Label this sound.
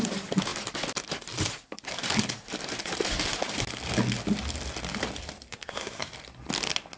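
plastic packaging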